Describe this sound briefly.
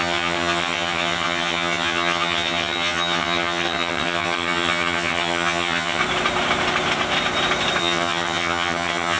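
Shantui SD22 crawler bulldozer ripping dirt with its rear ripper.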